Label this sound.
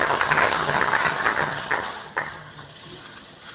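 applause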